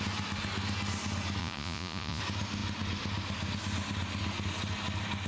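Daytona 250cc cafe racer motorcycle engine idling steadily through its exhaust, with a rapid even exhaust beat; it cuts off suddenly near the end.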